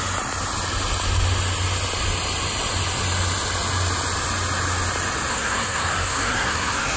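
Bee-shaped lawn sprinkler spraying a fine mist of water, a steady hiss, with a low steady rumble underneath.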